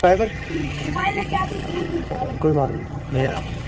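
Voices talking over the low, steady hum of a car engine running close by; the hum cuts off at the end.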